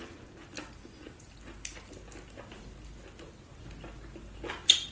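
Close-up wet chewing and squelching of cooked octopus tentacles, with scattered small sticky clicks and one sharper wet smack near the end.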